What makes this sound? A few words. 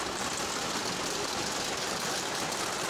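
luggage trolley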